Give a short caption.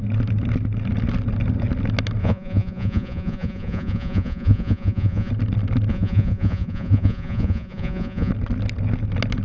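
Steady low rumble of wind and tyre noise from a cyclocross bike ridden fast over a dirt course, picked up by a handlebar-mounted GoPro, with scattered knocks and rattles from the bike over bumps.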